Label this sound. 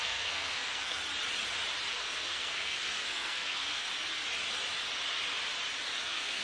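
hair dryer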